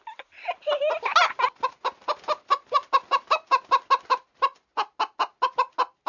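Hen clucking: a fast run of short clucks, about five a second, after a couple of drawn-out calls.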